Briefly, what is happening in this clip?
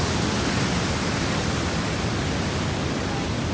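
Whitewater of Sol Duc Falls rushing over rocks: a steady hiss of falling water.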